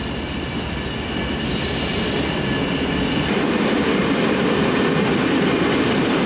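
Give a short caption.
Passenger train rolling past close by, its coaches and wheels rumbling on the track.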